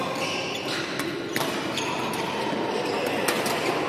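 Badminton rackets striking shuttlecocks on several courts, sharp hits at irregular intervals, over a reverberant hall din with shoes squeaking briefly on the wooden court floor.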